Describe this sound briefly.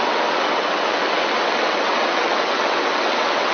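E5 series Shinkansen pulling out of the station and gathering speed.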